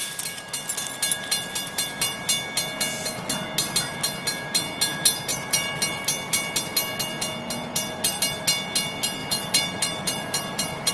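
Railway level crossing warning bell ringing in a fast, even rhythm of about three to four strikes a second, each strike ringing with the same bright tone: the crossing is activated, warning of an approaching train.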